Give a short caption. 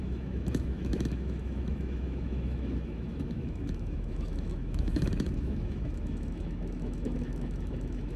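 Truck engine and road noise heard from inside the cab while driving: a steady low drone with a few short clicks.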